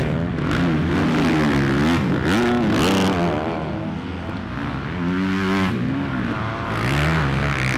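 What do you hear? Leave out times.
Supercross dirt bikes' four-stroke engines revving hard and falling back as riders power through deep sand corners, several bikes at once, the loudness swelling and dropping as they pass.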